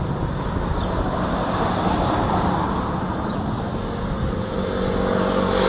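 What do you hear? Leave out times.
A motor vehicle's engine running steadily.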